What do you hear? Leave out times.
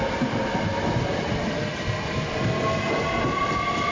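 Hankyu 1300 series electric train pulling away, its Toyo Denki IGBT VVVF inverter (RG6021-A-M) driving the traction motors.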